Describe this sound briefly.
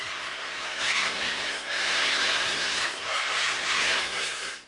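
Small electric drive motor of a DIY Bluetooth RC toy car running in spurts as it drives, with a rasping whirr whose pitch slides up and down with speed.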